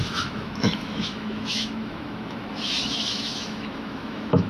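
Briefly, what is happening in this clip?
Handling noise on a phone: a run of short rustles and scrapes.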